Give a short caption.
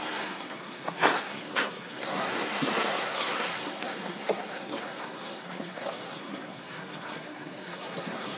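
Ocean swell washing and surging against granite cliffs.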